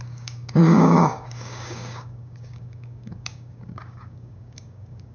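A short, loud vocal sound about half a second in, then a few small sharp clicks of plastic Lego bricks being handled and pulled apart.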